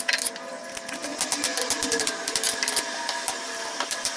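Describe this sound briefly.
Kitchen knife cutting a peeled green apple into cubes on a plastic cutting board: irregular taps and clicks of the blade meeting the board, with quiet slicing through the apple flesh.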